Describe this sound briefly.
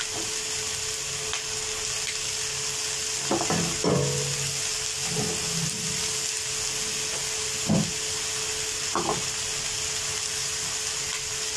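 Chicken wing tips frying in a pan with a steady sizzle, under a steady hum. A few short knocks and taps from the pan and utensils come over it.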